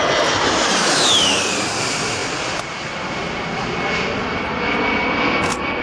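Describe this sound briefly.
A USAF A-10 Thunderbolt II's twin General Electric TF34 turbofans passing low overhead.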